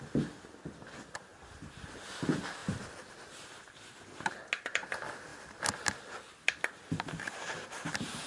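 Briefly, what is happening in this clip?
Scattered clicks, taps and rustles of handheld gear, a flashlight and camera, being handled.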